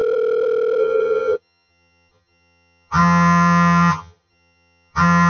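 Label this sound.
mobile phone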